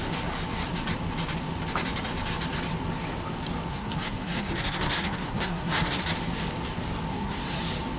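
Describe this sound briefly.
Black felt-tip marker scratching across a large paper pad in short, quick strokes, in repeated clusters as areas are filled in solid black.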